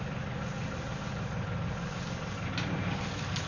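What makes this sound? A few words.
tractor engine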